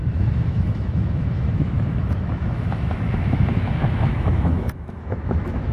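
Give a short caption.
Wind buffeting the microphone over the low rumble of an approaching diesel freight locomotive.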